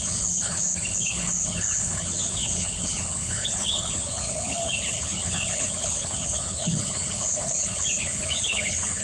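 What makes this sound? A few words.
insects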